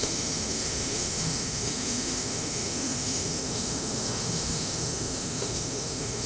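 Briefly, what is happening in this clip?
Fish frying in oil in a pot on the stove: a steady sizzle.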